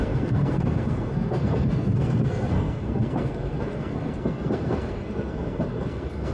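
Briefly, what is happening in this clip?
A moving train, with a continuous rumble and the clatter of its wheels over the rails.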